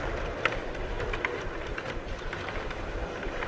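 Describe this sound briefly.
Rod hockey game in play: the control rods rattling and clicking as they are pushed, pulled and twisted, with the puck knocking against the players and boards.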